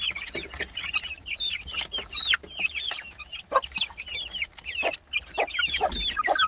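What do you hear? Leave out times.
A group of game-fowl chicks peeping continuously in high, quick chirps, with many short clucks mixed in.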